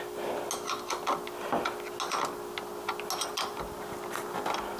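Irregular metallic clicks and clinks of a small wrench working a nut on a battery terminal post, tightening a charger lead onto a boat battery, over a steady faint hum.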